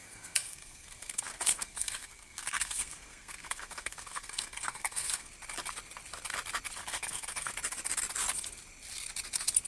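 Scissors cutting a paper sewing pattern, with faint, irregular snipping and rustling of the paper as it is cut and handled.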